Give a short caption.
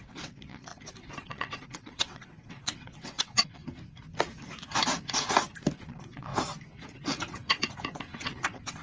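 Close-up eating sounds: a person chewing, with irregular wet mouth clicks and smacks and a few short louder bursts.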